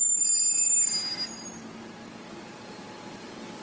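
Heavy road vehicle's brakes giving a loud high-pitched squeal with an air hiss, for about a second and a half, followed by the low sound of its engine running.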